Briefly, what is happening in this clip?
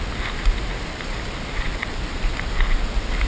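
Low wind rumble on the microphone, with faint scattered crunches and crackles of steps through dry cut stubble.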